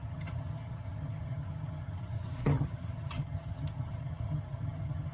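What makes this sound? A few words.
bottle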